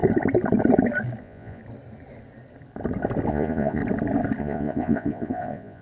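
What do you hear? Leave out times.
Scuba diver's exhaled air bubbling out of the regulator, heard underwater.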